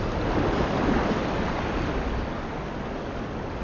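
Surf washing in: a wave's rush of water swells about a second in and slowly dies away, with wind on the microphone.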